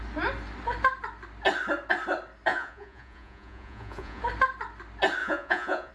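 Coughing in two fits of several sharp coughs, about one and a half seconds in and again near the end, from eating very spicy Buldak fire noodles.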